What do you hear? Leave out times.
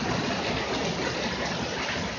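Steady rain, with water streaming off the roof edges and splashing onto wet paving.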